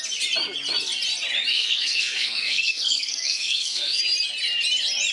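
Several Oriental magpie-robins singing at once in a dense, overlapping chorus of quick, varied high whistles and chirps.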